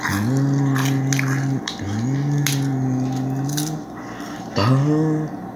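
A low voice making three long, drawn-out sounds, each sliding up at the start and then held steady, the last one shorter, with scattered sharp clicks.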